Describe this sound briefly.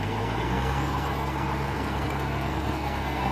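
Kubota 4x4 tractor's diesel engine working hard to drive a rotavator through freshly ploughed soil, with the PTO in its 750 setting. The engine note sags and picks up again as the load changes, over the steady churning of the rotavator blades.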